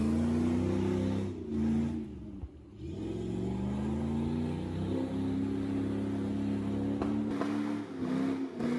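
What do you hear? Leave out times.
Jeep Grand Cherokee's engine revving as it pushes through deep mud.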